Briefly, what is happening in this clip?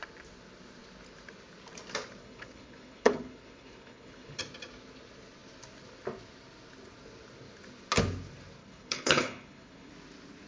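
Kitchen handling clatter: about eight separate knocks and clinks of cookware and utensils.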